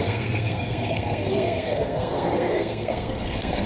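BMX bike tyres rolling steadily over a smooth concrete skatepark bowl, with no sharp landings or impacts.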